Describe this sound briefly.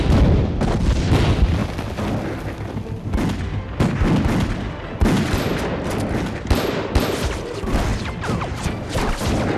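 Battle gunfire, many rifles and automatic weapons firing rapidly and overlapping.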